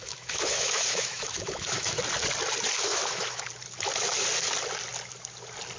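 Northern pike thrashing at the surface of shallow water, splashing in repeated bursts.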